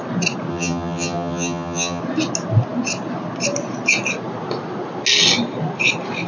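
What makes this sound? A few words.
scissors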